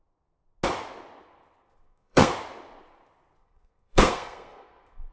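Three gunshots, about a second and a half to two seconds apart, each a sharp crack with a long echoing tail. A short click follows near the end.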